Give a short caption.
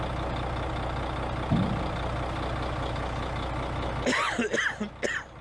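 A 1991 Freightliner FLD dump truck's Detroit Diesel Series 60 six-cylinder turbo diesel idling steadily while the dump bed is lowered.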